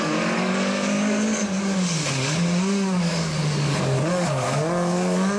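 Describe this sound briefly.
Lada 2107 rally car's four-cylinder engine at full throttle, its note climbing through each gear and dropping sharply on lifts and gear changes, again and again.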